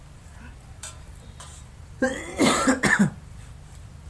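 A brief vocal sound from a person in three quick pulses, a little over two seconds in, with a faint click about a second in.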